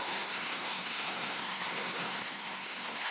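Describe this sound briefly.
Two welding arcs of an automatic ring seam welding machine burning steadily on a pipe, giving a continuous crackling hiss as they lay the circumferential seams.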